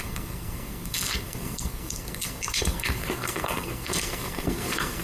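A person biting and chewing crunchy food close to the microphone: scattered small crunches and mouth clicks.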